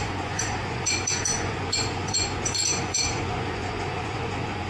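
A metal spoon clinking against a small glass bowl while chopped carrot is scraped out into a glass mixing bowl: about ten sharp, ringing taps in quick, uneven succession during the first three seconds, then a steady low hum.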